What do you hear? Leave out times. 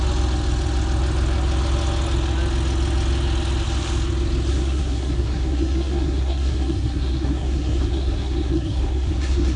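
An engine running at idle.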